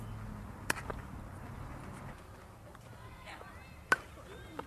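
Sharp pops of a softball striking leather and bat during ground-ball fielding practice, a few seconds apart. A double knock comes about half a second in, then louder pops about four seconds in and just before the end.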